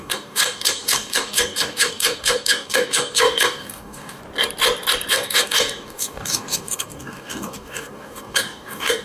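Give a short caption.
A small folded piece of sandpaper rubbed by hand over the edge of a wooden frame joint to ease a sharp edge.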